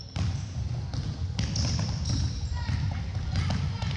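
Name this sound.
basketball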